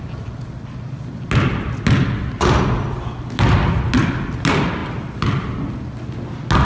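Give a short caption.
Basketballs bouncing on a hardwood gym floor, each hit echoing around the hall. The thuds come irregularly, in short runs of several bounces with brief lulls between.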